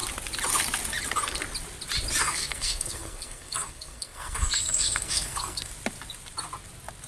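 Birds in an aviary calling faintly: scattered short chirps, a thin high whistle a little past halfway, and a short low call near the end.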